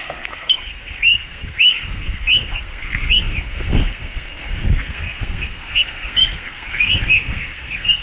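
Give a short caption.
Small birds chirping over and over in short rising-and-falling calls. Beneath them, irregular low sloshing of water as someone wades through shallow floodwater.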